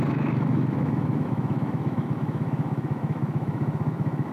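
Motorcycle engine running while being ridden, a steady pulsing hum heard from the rider's seat. It is a little louder in the first second or so, then settles lower.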